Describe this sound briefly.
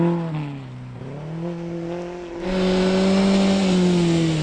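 Turbocharged flat-four engines of Subaru Impreza WRX STI rally cars revving hard on a snow track, the pitch climbing and dropping with gear changes and throttle lifts over several passes.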